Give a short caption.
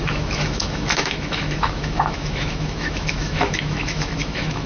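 Cat licking and chewing at a sprinkle-covered treat: wet mouth sounds with irregular sharp crunches and clicks as it bites, over a steady low hum.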